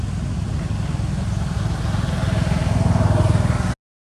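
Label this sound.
vehicle engine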